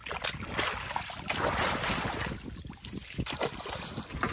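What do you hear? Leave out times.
Muddy water sloshing and splashing in irregular bursts as a person wades and sweeps a long-handled spiked fishing rake through it.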